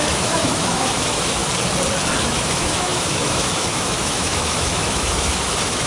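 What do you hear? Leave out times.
Steady heavy rain falling on trees and nearby surfaces, a continuous even hiss, with a few sharper drips standing out.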